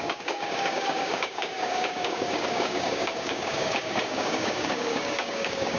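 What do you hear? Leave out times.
Meitetsu 7000 series Panorama Car electric train running in alongside the platform. Its wheels click over the rail joints, and a motor whine falls steadily in pitch as the train slows.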